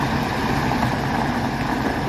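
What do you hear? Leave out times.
Diesel engine of a semi tractor running steadily at low speed as it pulls a flatbed trailer loaded with railroad ties.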